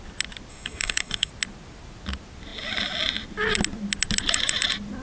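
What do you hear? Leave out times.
Sounds picked up by a camera underwater on a fishing line being hauled: scattered sharp clicks and knocks with three short bursts of hiss, over a faint steady low hum.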